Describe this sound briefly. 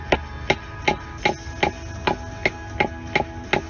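A wooden baton striking the spine of a Nieto Chamán bushcraft knife, driving its Sandvik 14C28N steel blade through a stick.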